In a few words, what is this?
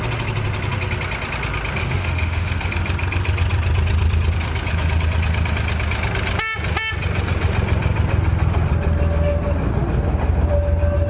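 locomotive engine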